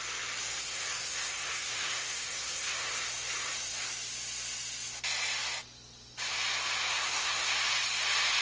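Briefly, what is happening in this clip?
PS290 airbrush spraying primer in hissing bursts.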